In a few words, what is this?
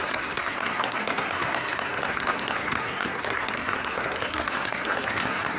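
audience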